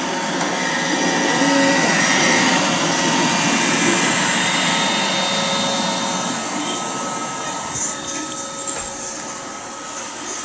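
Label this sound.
robot vacuum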